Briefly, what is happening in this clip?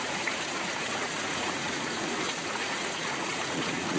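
Heavy monsoon downpour, a steady hiss of rain, with thunder rumbling low in several rolls.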